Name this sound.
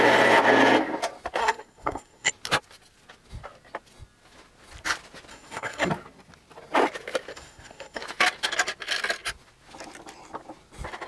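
drill press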